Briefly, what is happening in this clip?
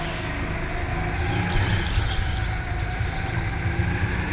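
Go-kart engine running on track, its pitch rising and falling over and over as the kart accelerates and slows through the corners, over a steady low rumble. A few sharp knocks and brief tyre squeals cut in.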